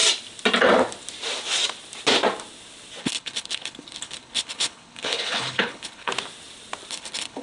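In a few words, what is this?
kitchen utensils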